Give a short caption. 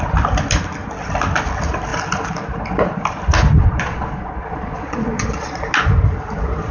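Plastic packaging and bubble wrap being handled and torn open by hand: irregular rustling with scattered sharp crackles and crinkles.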